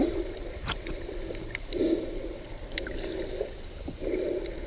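Muffled underwater water movement heard through a submerged camera, swelling and easing every second or two, with faint scattered clicks. A single thump comes right at the start.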